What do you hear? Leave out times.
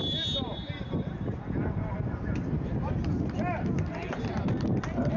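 Outdoor voices calling and shouting during a football play.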